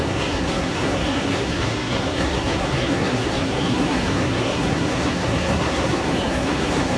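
Large marine diesel engine running steadily, heard up close beside its cylinders: a loud, even mechanical din.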